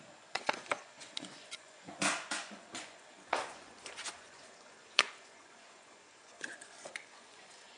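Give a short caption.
Irregular knocks and clatter of kitchen work: utensils, dishes and food being cut on a board, with quiet gaps between.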